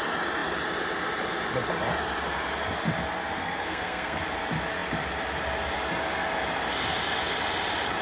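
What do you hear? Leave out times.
Handheld hair dryer running steadily, a constant rush of blown air with a thin steady whine, and a few faint ticks.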